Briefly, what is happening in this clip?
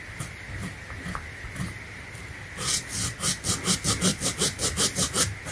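Quick back-and-forth rubbing of a small alcohol-dampened pad over a rubber slide sandal strap, scrubbing off old glue residue.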